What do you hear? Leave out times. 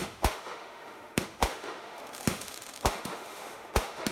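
Consumer aerial fireworks going off in a rapid string: about twenty sharp bangs at uneven intervals, some in quick pairs, with crackling between them.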